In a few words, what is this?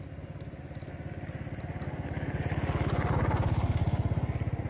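vehicle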